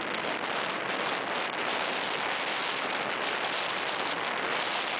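Steady, loud rushing of strong wind on the microphone over rough, breaking sea surf.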